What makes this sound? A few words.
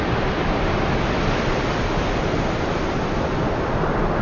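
ocean surf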